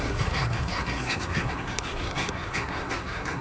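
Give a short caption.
A dog panting in a quick, steady rhythm, over the low rumble of a car driving, heard from inside the cabin.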